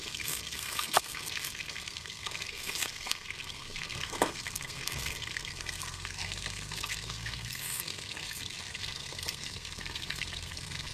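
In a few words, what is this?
water pouring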